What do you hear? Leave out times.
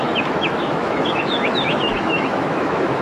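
Rushing river water, a steady unbroken hiss of flowing water. Small songbirds chirp over it throughout.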